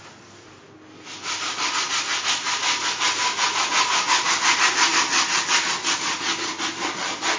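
Sandpaper rubbed by hand back and forth over a wooden box, fast scratchy strokes about four a second, starting about a second in.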